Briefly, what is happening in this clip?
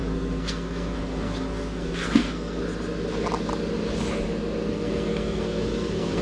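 A steady low mechanical hum with several held tones, like a running fan or motor, with a few faint clicks from handling.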